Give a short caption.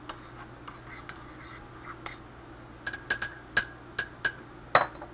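Metal spoon stirring coffee in a ceramic mug, clinking against the sides in a run of sharp ringing taps.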